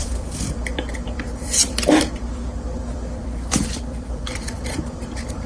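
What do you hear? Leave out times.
Pokémon trading card pack being opened and its cards handled: the foil wrapper rustles and crinkles in two spells, with scattered clicks and snaps of cards and packaging.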